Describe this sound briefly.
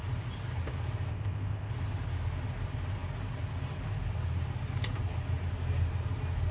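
A steady low hum, with a few light clicks as multimeter probe tips touch points on a laptop motherboard.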